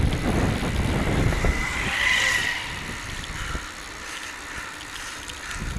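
Wind rumbling on the microphone while riding a bicycle, with a vehicle passing about one and a half seconds in as a brief swelling and fading whine and hiss.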